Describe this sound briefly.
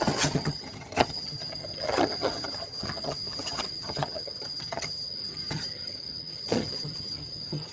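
A cricket chirping in a continuous high trill that breaks off briefly a few times. Over it come the scattered taps, scrapes and crinkles of a cardboard box being opened and foil card packs being handled.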